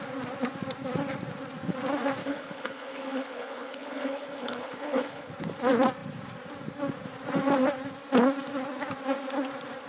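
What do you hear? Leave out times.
Buzzing of a disturbed, defensive honeybee colony swarming around its opened hive, a steady low hum with bees zipping past close by. A few sharp knocks and scrapes cut through it.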